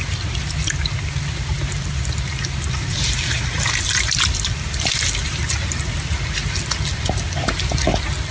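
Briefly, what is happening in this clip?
Hands sloshing and splashing in shallow muddy water and wet mud, with many short, irregular splashes and drips over a steady low rumble.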